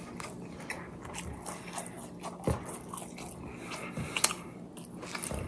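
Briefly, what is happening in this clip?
Close-up sounds of a person biting into a cheeseburger and chewing it.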